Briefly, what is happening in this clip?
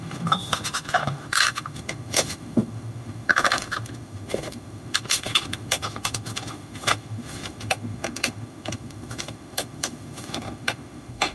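Irregular sharp plastic clicks and taps from handling a battery-powered twin-bell alarm clock, its back case and battery compartment cover being worked by hand.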